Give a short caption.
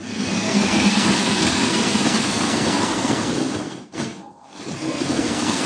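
Model electric locomotive running on metal track and hauling a freight train.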